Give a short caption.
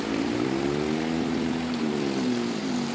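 Fast river rapids rushing steadily over rocks.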